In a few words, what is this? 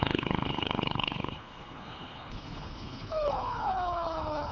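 dog snore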